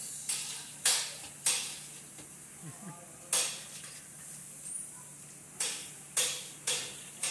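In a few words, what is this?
cleaning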